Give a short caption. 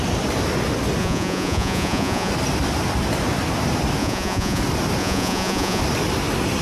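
Steady rushing of a rocky mountain river's rapids, an even wash of water noise that holds without a break.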